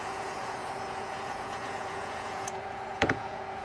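Two quick, sharp clicks from hands working thin wires into the orange plastic bus bar holder of a hybrid battery sensing harness, over a steady hiss and a faint two-note hum. The hiss drops off sharply just before the clicks.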